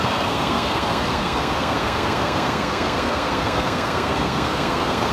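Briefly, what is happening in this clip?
Fast, shallow mountain river rushing over rocks: a loud, steady, even noise of moving water.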